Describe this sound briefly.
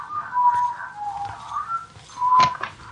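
Someone whistling a short tune of several held notes that slide from one to the next.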